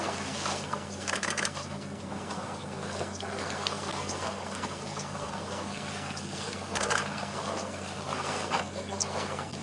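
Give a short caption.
Elephant herd drinking at a waterhole: faint trickling and splashing of water over a steady low hum, with a few short clicks now and then.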